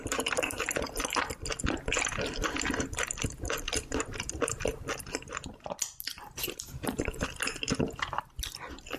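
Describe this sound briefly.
Close-miked wet chewing and slurping of wide glass noodles in a thick spicy sauce, with many small sticky mouth clicks and smacks.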